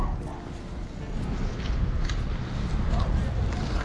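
Steady wind rumbling on the microphone on an open beach, with a few faint ticks.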